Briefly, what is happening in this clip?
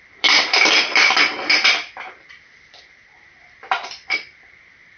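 Wooden chain-reaction toy pieces clacking as they are handled and set in place.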